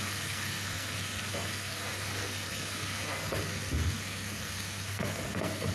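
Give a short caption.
Marinated chicken fillets sizzling steadily on a hot oiled grill pan, with a few light taps along the way.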